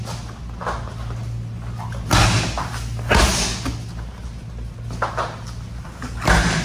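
Medicine balls thrown hard in a rotational drill, each landing with a heavy, echoing thud. There are about five thuds at uneven intervals, over a steady low hum.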